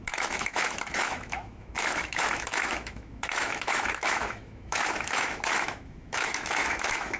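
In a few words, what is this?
clapping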